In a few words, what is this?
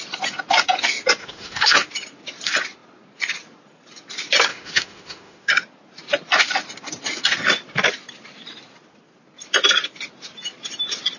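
sheet metal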